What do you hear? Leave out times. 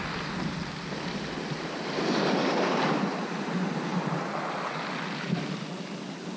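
Sea waves breaking and washing over a shingle beach.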